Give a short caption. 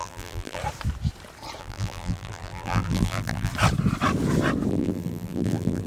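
American bully dog panting close to the microphone in quick, even breaths. A few low rumbles come through.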